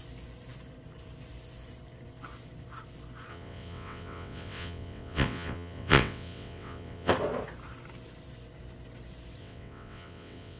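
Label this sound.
kitchen knocks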